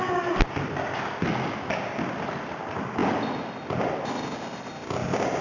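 Indoor football in an echoing sports hall: a shout trails off at the start, then the ball is struck hard with a single sharp, loud bang about half a second in. Smaller thuds of the ball and feet and indistinct voices follow.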